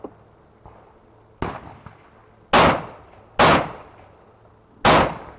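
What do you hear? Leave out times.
Rifle shots fired one at a time, each a sharp crack with a short ringing tail.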